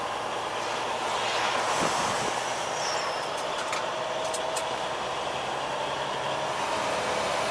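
Steady engine, tyre and wind noise inside a semi-truck cab at highway speed, swelling slightly a couple of times as traffic passes.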